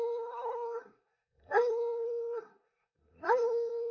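Hound dog howling three times, each howl held at a steady pitch for about a second, rising into it and dropping away at the end.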